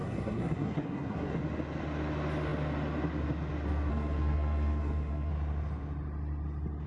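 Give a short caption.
Stainless-steel passenger train passing close by, its wheels clicking over the rail joints under a heavy rolling rumble.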